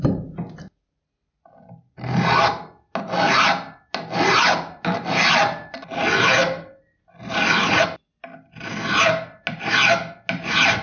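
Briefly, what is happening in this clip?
Metal being hand-filed: a stroke.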